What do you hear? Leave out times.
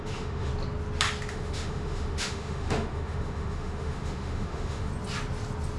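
Hair oil squirting and sputtering from a plastic squeeze bottle onto a scalp in a few short, sharp bursts, over the steady hum of ceiling fans.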